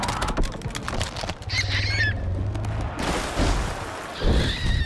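Two short, warbling, squawk-like animal calls, one about two seconds in and one near the end, over clattering knocks and a scraping slide on snow.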